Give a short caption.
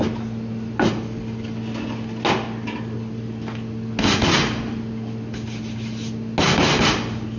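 Wooden rolling pin knocking and rolling on a plastic cutting board as pasta dough is rolled out into a sheet.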